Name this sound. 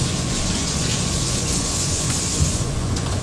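frying pancake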